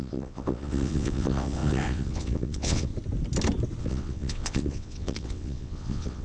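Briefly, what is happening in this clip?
Fishing rods and reels being handled in a plastic sit-on-top kayak, with scattered clicks and knocks against the hull over a steady low rumble.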